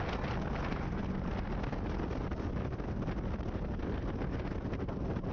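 Bass boat running at speed under its Yamaha 150 outboard: heavy wind buffeting on the microphone over the steady drone of the motor and the hull on the water.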